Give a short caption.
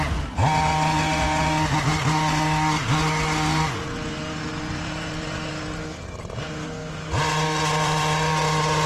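Stihl two-stroke petrol hedge trimmer running at high revs as it cuts, with a few brief dips in revs.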